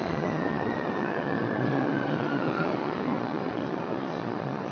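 R160 subway train running on the elevated structure, with steady wheel and track noise and a motor whine that falls in pitch over the first three seconds.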